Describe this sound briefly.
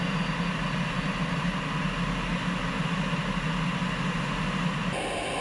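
Steady jet engine and airflow noise heard inside a Yak-130 jet trainer's cockpit in formation flight, with a deep low rumble.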